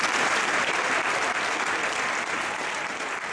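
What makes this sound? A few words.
audience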